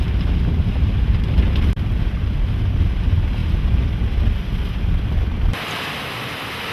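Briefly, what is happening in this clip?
Strong storm wind buffeting the microphone, a loud low rumble.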